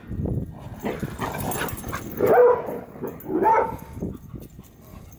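Several dogs wrestling in play, with scuffling and short dog vocalisations. Two louder calls come about two and a half and nearly three and a half seconds in.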